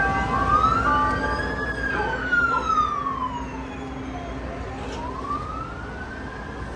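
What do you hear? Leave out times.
Emergency vehicle siren wailing.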